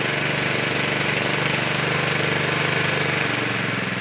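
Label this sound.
small engine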